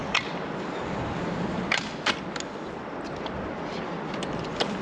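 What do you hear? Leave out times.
Irregular sharp clicks and knocks, a dozen or so with some in quick pairs, over a steady faint hiss.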